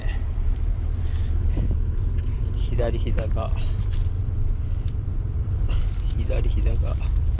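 Bus running on the road, heard from inside the passenger cabin as a steady low rumble. A voice speaks briefly twice over it, about two and a half seconds in and again near the end.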